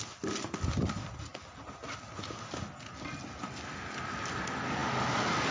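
Two dull thumps from the inflated truck inner tube being handled, then a hiss that builds over a few seconds and holds.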